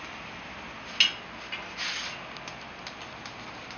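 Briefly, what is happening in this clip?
Cooking at a taiyaki griddle of fish-shaped iron molds: a few sharp metallic clinks.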